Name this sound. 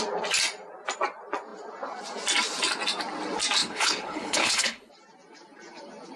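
rifle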